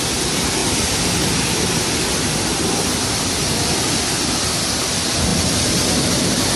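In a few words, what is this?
pressure washer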